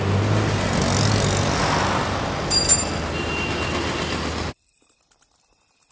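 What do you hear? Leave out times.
Dense night-time city traffic.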